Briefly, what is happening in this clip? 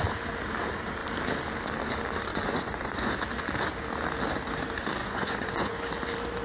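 Outdoor background noise on a handheld camera's microphone: a steady rushing rumble with irregular crackles and clicks.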